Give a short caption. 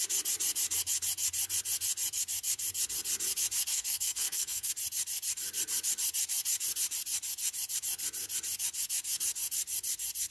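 A multi-grade nail buffer block rubbed in quick, even back-and-forth strokes over a clear plastic model-car window unit, using the buffer's third grade to sand scratches out of the plastic.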